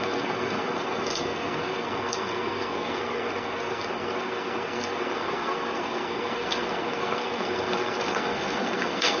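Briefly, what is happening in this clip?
Pork hock braise in soy-based sauce simmering in a stainless steel pot, a steady bubbling sizzle over a faint steady hum. A metal spoon clinks against the pot several times in the first two-thirds as banana blossom is stirred in.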